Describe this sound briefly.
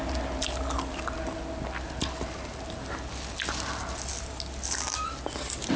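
A person chewing strawberries, with small wet mouth clicks.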